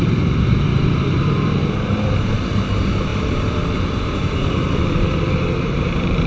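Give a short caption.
Motorcycles riding in a group, heard from a microphone on one of the bikes: steady wind and engine noise.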